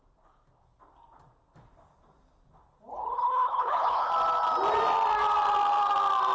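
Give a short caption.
Kendo sparring: loud, drawn-out kiai shouts from the fencers, mixed with sharp cracks of bamboo shinai striking armour and thuds of stamping footwork on the wooden floor.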